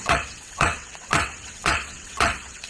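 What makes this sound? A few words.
chopping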